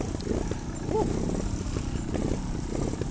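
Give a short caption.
Trials motorcycle engines running at low revs over rough ground, with frequent knocks and rattles from the bike over bumps.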